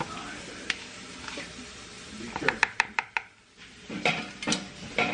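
A spoon scraping and clinking against a mixing bowl, with a quick run of about five taps around two and a half seconds in, as food is knocked off the spoon.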